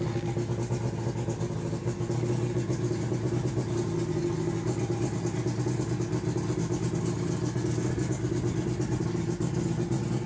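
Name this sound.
outboard motor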